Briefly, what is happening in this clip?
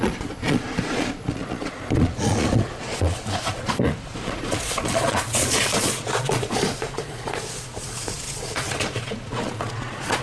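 A vinyl LP's cardboard gatefold jacket and paper inner sleeve being handled: scattered light taps, clicks and rustles.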